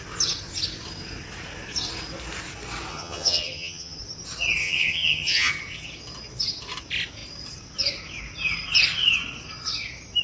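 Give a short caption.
Small birds chirping in short, repeated calls throughout.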